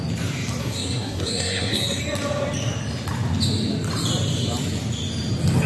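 Basketball being played on a hardwood court in a large, echoing gym: sneakers squeaking in many short high-pitched chirps and a basketball bouncing, with voices in the background.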